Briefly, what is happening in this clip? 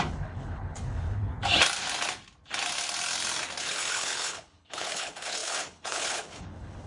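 Hand ratchet wrench clicking in quick strokes while nuts are run down on the Jeep's suspension.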